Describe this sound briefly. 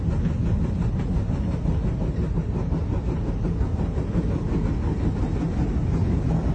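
Steam traction engine working under load, pulling a gang plow, its exhaust chuffing in a fast, steady beat.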